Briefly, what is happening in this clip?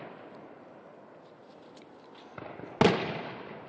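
Aerial firework shells bursting in a display.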